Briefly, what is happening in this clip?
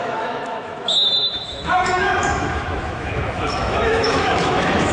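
A futsal game in a sports hall: the ball being kicked and bouncing on the wooden floor, with short high shoe squeaks and players shouting to each other, all echoing in the large hall.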